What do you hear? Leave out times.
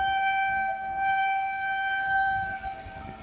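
Indian Railways WAP-7 electric locomotive's horn sounding one long steady blast on two close notes over the rumble of the approaching train.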